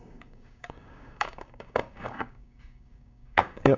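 A flake of burley pipe tobacco being broken up and rubbed out between the fingers: faint, scattered dry crackles and rustles, with a couple of sharper crackles near the end.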